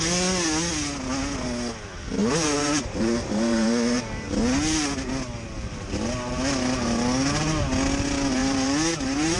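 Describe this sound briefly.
Motocross dirt bike engine heard on board while racing, revving up and dropping back again and again as the rider works the throttle and gears.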